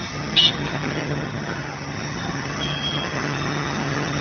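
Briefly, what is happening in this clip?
Steady motorbike and road-traffic noise with wind buffeting the microphone while riding.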